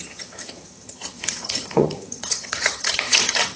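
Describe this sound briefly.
Plastic sachet crinkling as it is squeezed and folded to press the thick aloe vera gel out into a plastic shaker.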